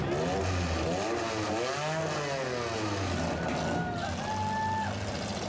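Compact demolition derby cars' engines revving up and down, the pitch rising and falling over several seconds. In the second half a steady higher tone holds for about a second and a half and steps up once in pitch.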